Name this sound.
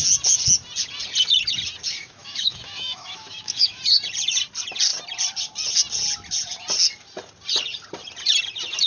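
finch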